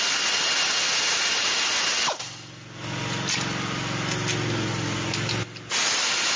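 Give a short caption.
Pneumatic air ratchet with a 15 mm socket running, backing out a starter mounting bolt.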